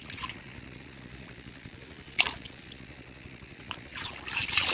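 Hands working in shallow muddy water: a few small drips and plops at first, then splashing that builds over the last second and a half as a fish is grabbed.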